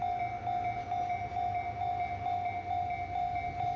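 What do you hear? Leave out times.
Level-crossing warning bell ringing in rapid repeated strokes as a DE10 diesel locomotive hauls a train past.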